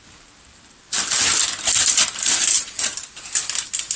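Plastic freezer bag full of sliced oranges and lemon crinkling in irregular bursts as hands squeeze it and press the air out. It starts about a second in.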